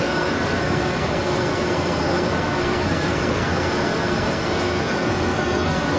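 Steady factory-hall noise of a car assembly line: an even hiss and hum of ventilation and line machinery, with a few faint steady tones running through it.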